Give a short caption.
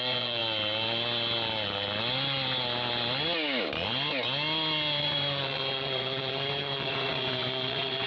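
Husqvarna 3120XP two-stroke chainsaw cutting through a large trembesi (rain tree) log, the engine held at steady revs under load for long stretches.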